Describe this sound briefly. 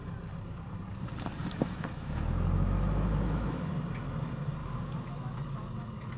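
JCB 3DX backhoe loader's diesel engine running as the machine drives and turns with a loaded front bucket.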